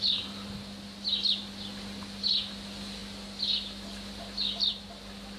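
A bird chirping repeatedly, with short, high, falling chirps about once a second, some in quick pairs, over a faint steady low hum.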